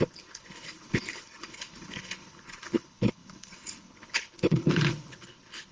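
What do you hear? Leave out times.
Small metal tools and parts being picked up and set down on a wooden workbench: scattered clinks and knocks.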